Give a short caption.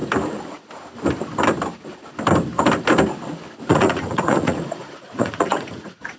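A rowboat being rowed.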